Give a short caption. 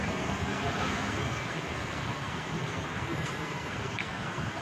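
Steady background rumble of city traffic.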